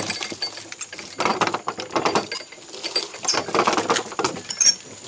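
Hand-cranked grape crusher working: its crank turns the gear wheel and ribbed rollers, giving a rapid, irregular clicking and crackling as grape clusters are crushed between the rollers.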